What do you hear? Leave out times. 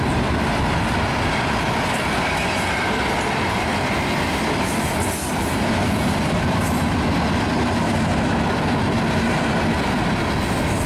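Iron ore hopper cars of a freight train rolling past on steel rails: a steady rumble and rattle of wheels on track.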